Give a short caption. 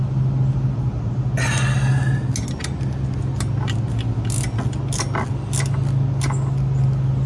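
Ratchet wrench clicking in short, irregular strokes as it tightens 10 mm screws on a tractor's throttle bracket.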